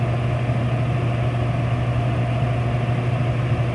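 Steady low droning hum of room equipment or ventilation, with a faint even background hiss.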